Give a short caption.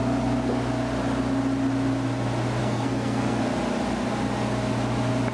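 The steady low hum of a ride submarine's engine running, over a wash of water noise.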